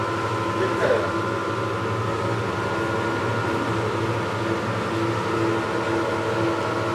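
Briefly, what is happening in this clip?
Steady multi-tone hum of supermarket refrigerated display cases and ventilation, unchanging throughout, with faint voices of other shoppers now and then.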